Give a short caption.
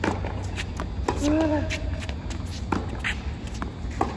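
Tennis rally on a hard court.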